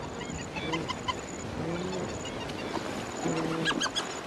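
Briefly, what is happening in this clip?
Spotted hyenas calling in a dominance squabble.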